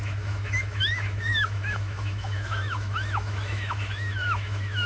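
Young puppies whimpering: a run of short, high-pitched cries, each rising then falling, starting about half a second in and coming about twice a second, over a steady low hum.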